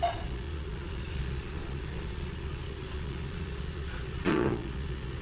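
Hands pressing and patting a soft mashed-potato tikki patty into shape, against a steady low hum. A short thud comes about four seconds in, and a sharp click just before the end.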